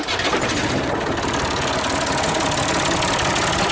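Tractor's diesel engine, just started, running steadily at idle.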